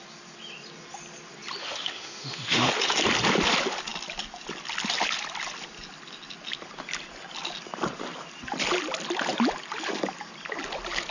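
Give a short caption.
A hooked wels catfish thrashing and splashing at the water's surface in irregular bursts.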